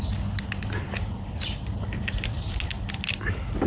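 Steamed lobster shell being worked open, giving irregular sharp cracks and snaps, a few of them louder about three seconds in.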